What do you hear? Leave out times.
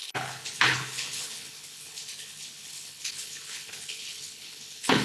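Kitchen cooking sounds: a steady hiss with a few sharp clatters of dishes or utensils.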